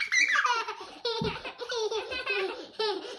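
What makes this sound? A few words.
child laughter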